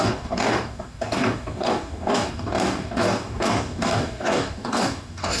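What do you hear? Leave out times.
Metal clinks, knocks and rattles of water heater earthquake straps and their screws being handled and fastened around the tank.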